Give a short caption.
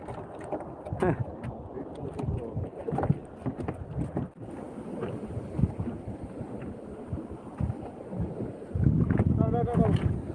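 Sea water slapping against a small fishing boat's hull, with wind on the microphone and many small knocks.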